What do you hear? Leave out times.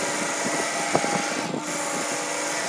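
Wood lathe running with a steady hum while a hand-held turning tool scrapes and cuts the inside of the spinning bamboo-chopstick-and-epoxy vessel, with frequent sharp scraping ticks.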